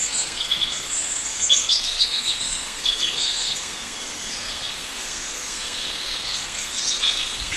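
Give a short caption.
Swan cygnets peeping.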